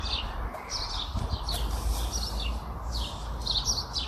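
Small songbirds chirping in quick runs of short, high notes, over a steady low rumble.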